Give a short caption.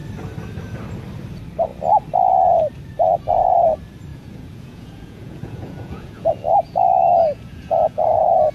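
Spotted doves cooing: long runs of low, even coos in several bouts separated by short pauses.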